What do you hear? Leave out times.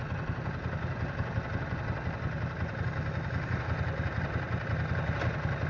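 Motorcycle engine running steadily at low speed.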